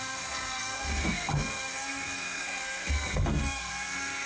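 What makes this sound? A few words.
smart lock motor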